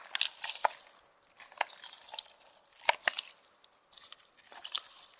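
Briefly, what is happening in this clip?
Pink slime with foam beads being pressed and pulled between fingers: an irregular stream of small wet, sticky clicks and pops.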